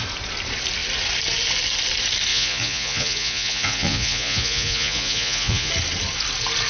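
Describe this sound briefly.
Speckled trout fillets sizzling steadily as they fry in a pan, with metal tongs clicking and scraping against the pan a few times as the fish is turned.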